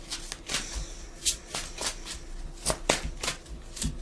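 A deck of divination cards being shuffled and handled, an irregular string of short crisp card clicks and flicks.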